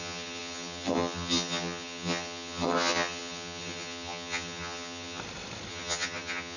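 Plastic Lego bricks clicking and knocking as the model is handled: scattered sharp clicks, a short rattle about two and a half seconds in, and a quick run of clicks a little after six seconds.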